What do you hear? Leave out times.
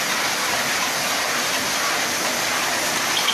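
1981 Bobst SP 102 E die-cutting machine running, heard as a loud, steady rushing noise without distinct strokes.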